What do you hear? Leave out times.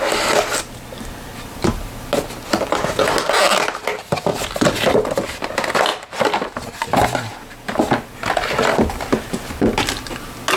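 Cardboard and plastic packaging being handled during an unboxing: a folding knife slitting the box's seal, the cardboard box being pulled open, and a clear plastic clamshell tray and paper insert crinkling and clicking. The noises come as irregular rustles and sharp clicks.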